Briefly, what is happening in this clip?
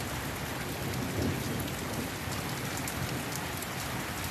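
Steady rain falling on the ground and yard surfaces.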